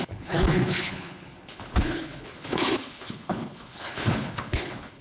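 Sharp thuds of kicks and punches landing on bodies, about five loud blows spread over several seconds with softer scuffing between.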